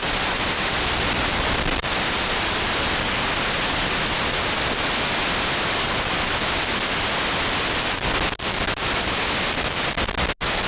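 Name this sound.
radio static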